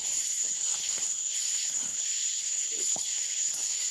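Steady, high-pitched chorus of night insects trilling without a break.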